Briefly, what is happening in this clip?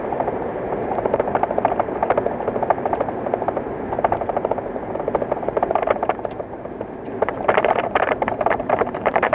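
Cab noise of a 1987 Ford Ranger pickup driving at road speed, its 2.9-litre Cologne V6 running under a steady rumble of road and wind noise, with frequent rattles and knocks from the truck.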